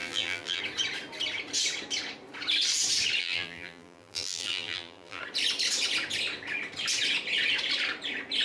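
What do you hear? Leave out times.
Birds chirping rapidly and continuously in the background.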